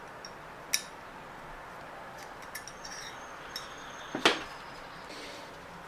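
Light metal clicks and taps of a pick tool working against a metal automatic-transmission clutch piston while its O-rings are pried out. There is a sharp click about half a second in, a few fainter ticks, and the loudest clink about four seconds in.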